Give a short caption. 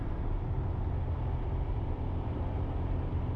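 Motor scooter engine running steadily as it climbs a hill, with road and wind noise.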